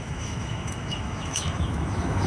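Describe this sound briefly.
Cards from a deck being handled: a few sharp taps and clicks.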